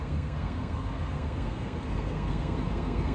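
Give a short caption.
Alstom NS-93 rubber-tyred metro train running, heard from inside the car by the doors: a low rumble that grows steadily louder.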